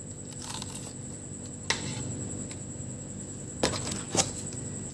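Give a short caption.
Close handling of a takeaway meal in its paper box.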